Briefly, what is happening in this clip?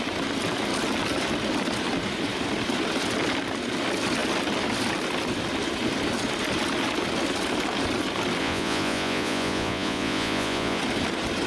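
Steady rush of wind on the microphone mixed with the steel runners of a DN iceboat hissing and rumbling over the ice at about 50 km/h.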